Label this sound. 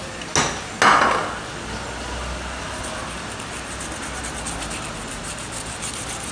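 toothbrush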